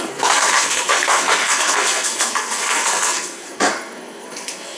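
A quick run of rapid, irregular clicks and rattles lasting about three seconds, ending in one sharp knock.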